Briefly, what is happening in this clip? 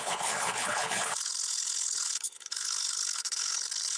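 A brush scrubbing a rusty antique knife blade in a soapy metal tray, in quick back-and-forth strokes.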